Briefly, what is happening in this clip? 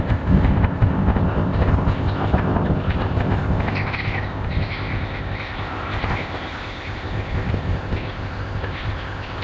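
Wind buffeting the microphone over the steady road and engine noise of a Ford Mustang convertible driving at city-boulevard speed.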